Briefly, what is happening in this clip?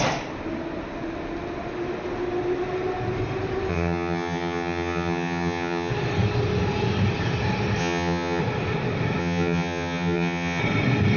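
A passenger train of ČD coaches pulling out and accelerating along the platform.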